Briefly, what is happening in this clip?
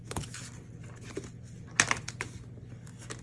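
Double-sided adhesive tape (Tear & Tape) being torn by hand and pressed onto cardstock: faint, scattered tearing and crinkling.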